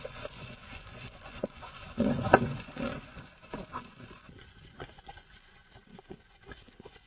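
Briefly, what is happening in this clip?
Underwater sound through a camera housing: scattered clicks and knocks.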